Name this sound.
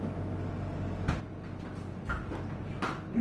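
clicks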